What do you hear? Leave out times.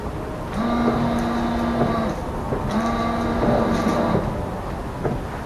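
A click.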